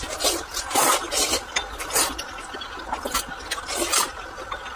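Mouth eating sounds: glass-noodle vermicelli in sauce being slurped up, with wet chewing and lip smacks. Short sharp sounds come roughly once a second, the longest about a second in.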